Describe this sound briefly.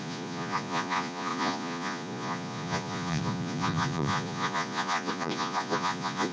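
Paintbrush stroking and dabbing paint onto a stretched canvas.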